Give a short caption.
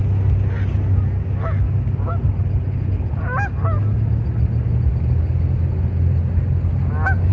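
Canada geese honking.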